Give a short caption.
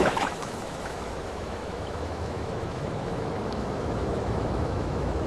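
Sci-fi alien-planet ambience: a steady rushing, water-like wash.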